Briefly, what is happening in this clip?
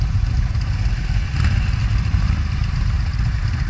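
Harley-Davidson touring motorcycle's engine idling in a steady low rumble while stopped, with the other motorcycles of the group idling too.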